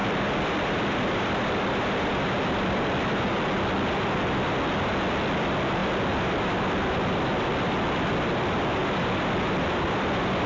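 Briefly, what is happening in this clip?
E-flite Leader RC model airplane in flight, heard from its own onboard camera: a steady motor and propeller hum buried under loud wind rush over the microphone.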